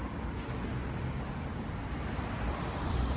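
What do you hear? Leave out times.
Road traffic on a city street.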